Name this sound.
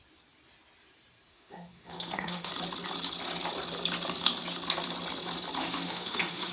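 pouring water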